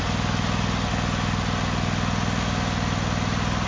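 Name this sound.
lawn tractor engine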